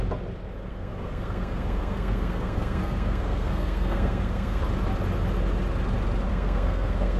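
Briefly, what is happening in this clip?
Motorized outrigger boat's (bangka) engine running steadily under way.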